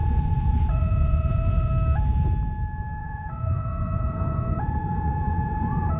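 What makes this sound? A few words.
crossing siren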